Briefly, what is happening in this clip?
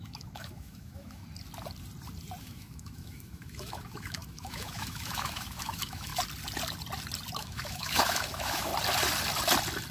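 Shallow pond water splashing, sloshing and trickling as a cast net is hauled in and lifted out dripping, with wading through the water.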